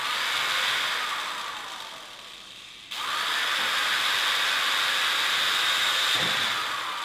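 Corded electric drill running at speed in two long trigger pulls while fitting a case fan to a TV's sheet-metal back panel. The first run eases off over about three seconds; the second starts suddenly about two and a half seconds in and winds down with a falling whine near the end.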